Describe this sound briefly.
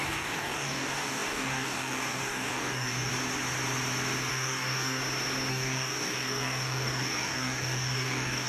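Heavy diesel engine of a tractor-trailer loaded with steel reinforcing bars, running under load as the truck drives onto the ro-ro ship's deck and comes close.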